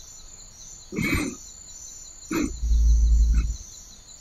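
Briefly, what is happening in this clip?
A man's deep voice growling in character as a werewolf.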